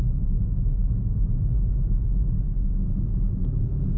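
Car driving along a road, heard from inside the cabin: a steady low rumble of road and engine noise.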